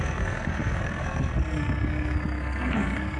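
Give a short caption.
Diesel engine of an older backhoe loader running steadily.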